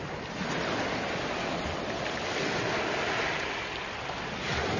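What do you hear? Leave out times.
Small sea waves breaking and washing up a beach of smooth round black pebbles, the wash and backwash rolling and clattering the stones.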